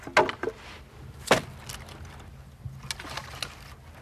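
Pieces of split firewood knocking together as they are handled and stacked: a few separate wooden clunks spread over several seconds, the loudest about a second in.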